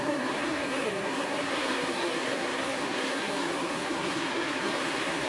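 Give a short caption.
CAT Lexion combine harvesting corn: the engine and threshing machinery running steadily with a constant hum.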